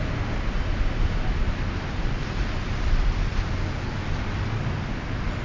Soundscapes > Urban
Traffic and loud thunderclap in Manila. I made this recording from the side of the Mall of Asia, located in Manila, Philippines. One can hear traffic in a wide wet street, and a loud thunderclap on the left at #0:05. Recorded in August 2025 with a Zoom H5studio (built-in XY microphones). Fade in/out applied in Audacity.